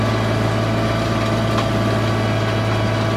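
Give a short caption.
Compact tractor's engine running steadily under load while it pulls a three-point arena groomer through arena dirt, with a steady high whine over the engine's drone.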